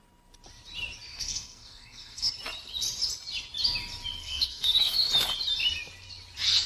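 Forest birdsong from a binaural field recording: quick high chirps and trills that start about half a second in and grow busiest around the middle, with one more loud call near the end.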